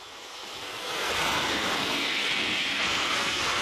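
Freight train passing close at speed behind an electric locomotive: a rushing noise that builds over the first second as the locomotive arrives, then a loud steady rush of wheels on rail as the covered steel-coil wagons go by.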